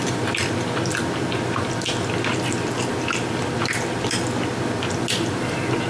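Chewing saucy barbecue ribs up close: scattered sharp, wet mouth clicks and smacks, a dozen or so at irregular intervals, with fingers being licked near the end.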